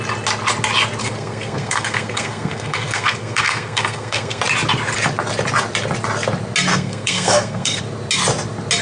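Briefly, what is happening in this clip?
A metal ladle stirring ground coconut paste into a simmering tamarind curry in a metal kadai, knocking and scraping against the pan many times over a steady low hum.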